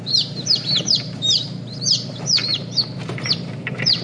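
Newly hatched chicks peeping inside an egg incubator: a rapid run of short, high calls that fall in pitch, several a second, over a steady low hum.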